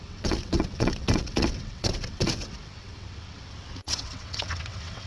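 A quick run of about eight sharp clicks and knocks in the first two and a half seconds, from hands setting a 12-volt car battery in place and working at its terminals and clamp.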